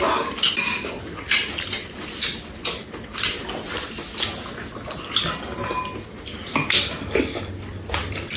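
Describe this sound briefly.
Spoons clinking and scraping against ceramic bowls as rice is scooped and eaten: a run of short clicks, some with a brief ring.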